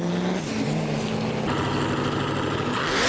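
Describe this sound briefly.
A series of short clips of drag-racing street cars at the strip: engines revving and pulling away hard, pitch climbing and dipping, with tire squeal, each clip cut off abruptly by the next.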